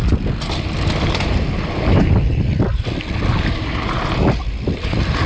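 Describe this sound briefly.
Wind buffeting the microphone of a downhill mountain bike rolling fast over a dirt and gravel trail, with tyre noise on the loose surface and small knocks and rattles from the bike over bumps.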